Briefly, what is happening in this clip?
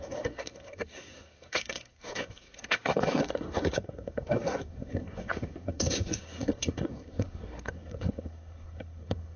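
Irregular clatter of small metal parts and tools being handled, with scrapes and knocks and footsteps.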